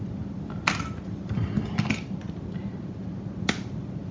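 Small hand tools picking and prying at a plastic connector housing on a tiny drone flight controller board, working it loose to expose the solder pins. Three sharp clicks, about a second in, about two seconds in and near the end, with a few fainter ticks between.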